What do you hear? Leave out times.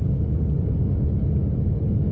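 Steady, loud, low rumble heard inside the cabin of a Boeing 777 in flight, from its failed Pratt & Whitney PW4000 engine, which is burning with its cowling torn away, and the air rushing over it.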